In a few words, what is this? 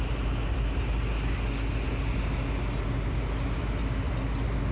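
floatplane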